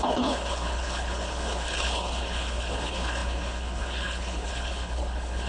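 Three quick, sharp knocks near the start, then a spatula stirring diced onion, celery and carrot in butter in a nonstick pot: faint scraping and light sizzling over a steady low hum.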